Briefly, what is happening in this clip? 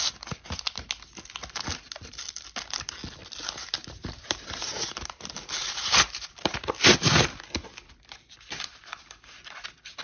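Cardboard backing of a Pokémon TCG three-pack blister pack being torn and peeled open by hand, in irregular rips.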